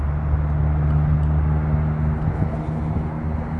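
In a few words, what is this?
engine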